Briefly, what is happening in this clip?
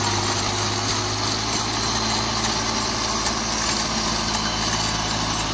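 New Holland 5500 diesel tractor running steadily under load, driving a Shaktiman rotary tiller through soil: a constant low engine hum under a dense rushing noise. It starts suddenly after a brief silence.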